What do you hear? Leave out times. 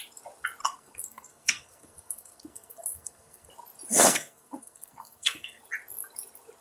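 Beef rib meat sizzling on a hot iron griddle.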